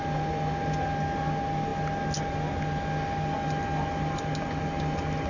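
Boeing 737-800 flight deck on the ground: a steady hum with a constant whine and a low pulsing throb. Over it come scattered light clicks of overhead-panel toggle switches being flipped, the sharpest about two seconds in.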